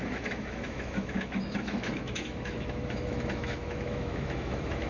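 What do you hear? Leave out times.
A light truck's engine running hard under load as it climbs a steep loose-gravel slope, with gravel crackling and popping under the tyres.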